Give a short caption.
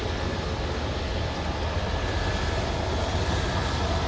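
Airbus A321neo jet airliner taxiing, its twin turbofan engines running steadily at low power: a low rumble with a faint whine on top.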